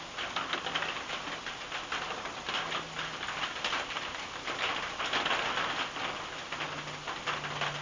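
Steady rain falling on an asphalt-shingle roof, a dense patter of drops hitting and splashing without a break.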